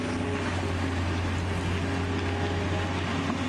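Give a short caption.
Diesel engines of a Volvo crawler excavator and an articulated dump truck running steadily. The excavator's engine note rises and falls with load as it digs and swings its bucket.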